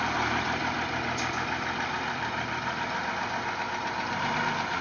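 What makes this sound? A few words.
truck engine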